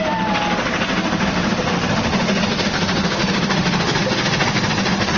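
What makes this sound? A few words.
steam locomotive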